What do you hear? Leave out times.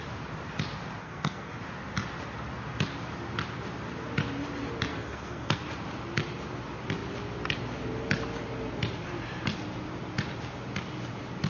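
A size one soccer ball being juggled with the feet.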